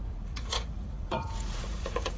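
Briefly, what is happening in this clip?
Metal spoon and ladle clinking and scraping against metal cooking pots as boiled chickpeas are spooned and tipped onto rice.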